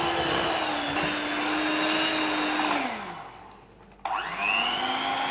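Electric hand mixer whining steadily with its beaters in a thick batter. About three seconds in it is switched off and winds down. About a second later it is switched back on, its pitch rising as it spins up to speed again.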